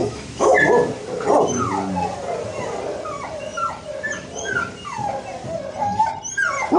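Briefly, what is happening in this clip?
Dogs barking in shelter kennels.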